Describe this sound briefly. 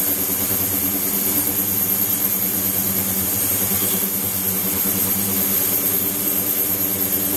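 Ultrasonic cleaning tank running with circulating water: a steady hiss of flowing water and cavitation.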